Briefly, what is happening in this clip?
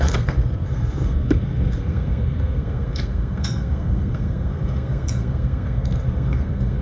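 A child chewing a soft sour gummy candy, with scattered small mouth clicks over a steady low background hum.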